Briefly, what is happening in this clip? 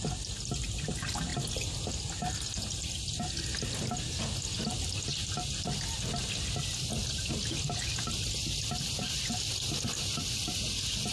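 Pink radiator coolant being poured from a 10-litre jug into a car's radiator while refilling it after a flush: a continuous pouring trickle with many small irregular gurgles.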